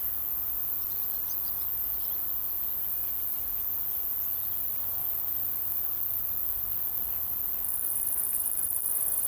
Saalborner Weg, Bad Berka, Germany - Insects and birds chorus Bad Berka
Best listening results on headphones.
Vibrant choral voices of insects within stereo field, dotted bird vocalizations, air drones.
Recording and monitoring gear: Zoom F4 Field Recorder, LOM MikroUsi Pro, Beyerdynamic DT 770 PRO/ DT 1990 PRO.